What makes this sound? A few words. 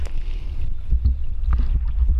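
footsteps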